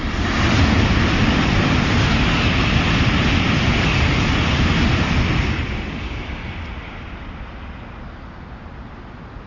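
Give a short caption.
A Shinkansen bullet train passes through the station at high speed.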